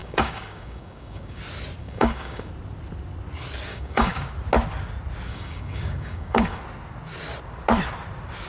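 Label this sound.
knock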